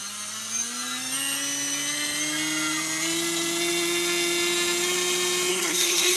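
Xhover 2204 2300KV brushless motor spinning a DAL 5045 propeller on a thrust stand: a whine rising in pitch as the throttle is brought up, holding steady at hover thrust of about 150 grams, then winding down sharply near the end.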